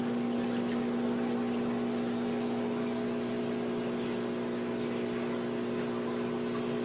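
Aquarium filter pump humming steadily, with a faint even wash of moving water.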